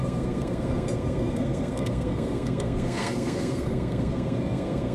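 Airliner cabin noise while taxiing: a steady low rumble from the engines and the rolling aircraft, with a thin steady whine over it. A brief hiss comes about three seconds in.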